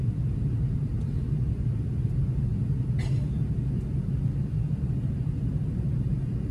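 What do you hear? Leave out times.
Steady low cabin rumble inside an Airbus A380-800 in its climb just after takeoff: engine and airflow noise heard from a passenger seat.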